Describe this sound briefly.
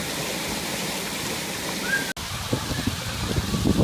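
Steady rush of water pouring and splashing from a children's water-play structure into a shallow splash pool.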